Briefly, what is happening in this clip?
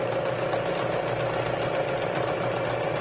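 Milling machine cutting into an aluminium VW 113 cylinder head, a steady loud machining noise over a motor hum, recutting the combustion chamber to remove its step for a semi-hemi shape.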